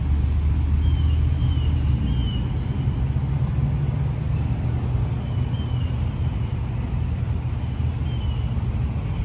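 Low, gusting wind rumble on the phone's microphone, with a few faint, short high chirps scattered through it.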